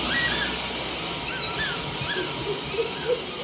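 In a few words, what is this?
vacuum cleaner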